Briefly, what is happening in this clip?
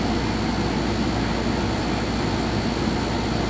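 Steady, unchanging mechanical drone with hiss, like a running engine or machine.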